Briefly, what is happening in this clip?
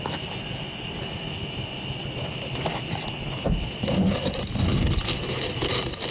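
Clinks, taps and knocks of a tall glass of iced coffee being handled on a table, with ice cubes and a spoon knocking in the glass.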